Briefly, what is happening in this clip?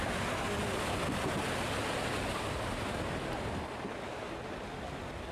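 Engine and road noise inside a moving van: a steady low rumble with a hiss of wind.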